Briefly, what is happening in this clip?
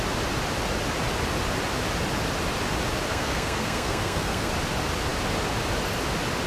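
Steady, even rushing noise that does not change.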